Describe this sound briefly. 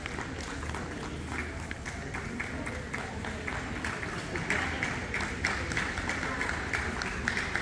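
Spectators clapping under a murmur of crowd chatter.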